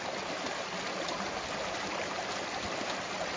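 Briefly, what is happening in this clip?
Steady rushing of flowing water, like a mountain stream, unbroken throughout.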